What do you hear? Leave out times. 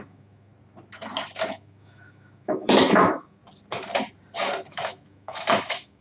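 Irregular clattering.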